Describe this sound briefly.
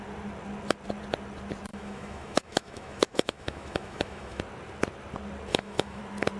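Camera command dial clicking through its shutter-speed and ISO detents: dozens of short, sharp clicks at uneven intervals, sometimes several in quick succession, as the exposure is changed. A steady low hum runs underneath.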